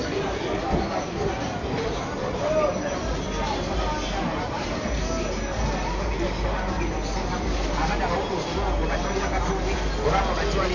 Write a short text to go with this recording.
walking along, recorded with a zoom h2